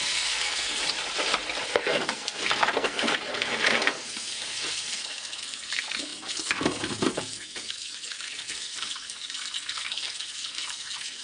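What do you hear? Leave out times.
Kitchen tap running hard into a plastic bowl in a stainless steel sink, with clam shells knocking together as they are rubbed and rinsed under the stream.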